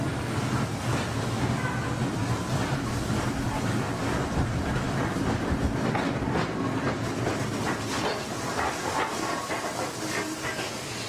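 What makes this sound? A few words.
steam train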